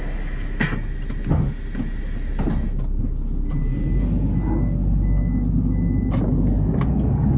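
City bus at a stop: a loud hiss of compressed air for about three and a half seconds, then a run of short, high, repeating warning beeps while the bus engine runs and grows louder, with a few sharp clicks near the end.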